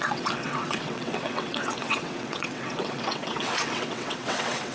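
A person chewing barbecued rib meat close to the microphone, with many small irregular mouth clicks.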